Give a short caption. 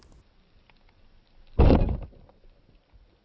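Underwater speargun firing at a mullet.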